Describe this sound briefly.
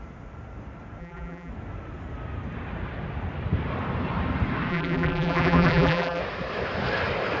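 Airbus A350 airliner's Rolls-Royce Trent XWB turbofan engines on final approach with the landing gear down, passing low overhead.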